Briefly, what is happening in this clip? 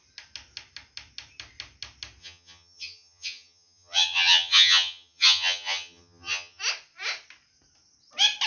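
Rose-ringed parakeet screeching.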